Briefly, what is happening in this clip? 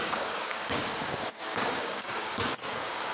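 A basketball bouncing on the court floor, a dozen or so irregular thuds.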